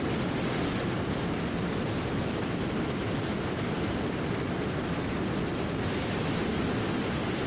Auf dem Damm des Wasserkraftwerks des Ruhrverbandes. Das Rauschen des Wassers aus den Turbinen.
On the dam of the water power station. The sound of the water coming out of the turbines.
Projekt - Stadtklang//: Hörorte - topographic field recordings and social ambiences
Essen, Germany, 13 April 2014, 10:47